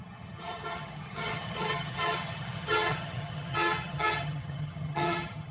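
A vehicle horn honking in a series of short toots, about eight in all, over a steady low hum.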